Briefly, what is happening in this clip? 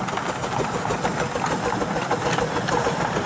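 Miniature 4-6-2 steam locomotive No. 12 "Pioneer" working a passenger train away from the station, its exhaust beats chuffing in a quick rhythm along with the clatter of the carriages on the rails. The sound grows steadily louder as the train draws near.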